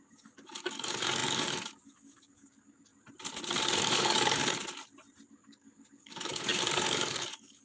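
Sewing machine running in three short bursts, each one to two seconds long with pauses between, as it stitches down a folded waistband casing.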